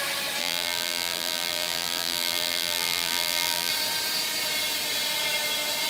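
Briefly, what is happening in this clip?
Blade Nano QX micro quadcopter's four small brushed motors and propellers whining steadily in flight, the pitch shifting a little as the motors adjust.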